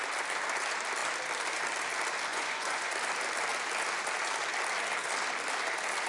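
Steady applause from the deputies seated in a parliamentary chamber.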